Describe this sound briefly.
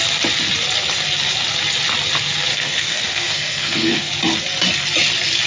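Dried anchovies (teri) frying in hot oil with garlic and shallots, a steady sizzle, while a spatula stirs and scrapes the pan with scattered clicks and knocks.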